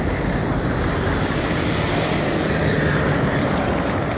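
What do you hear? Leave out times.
Steady wind rushing over the microphone, mixed with road traffic.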